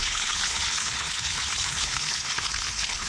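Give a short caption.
Seasoned fish frying in hot oil in a small frying pan: a steady sizzling hiss with small pops and crackles.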